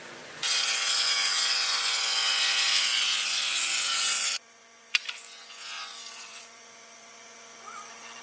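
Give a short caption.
A wood planer running and cutting a board.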